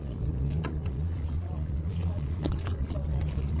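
Steady low rumble with a few faint clicks and knocks.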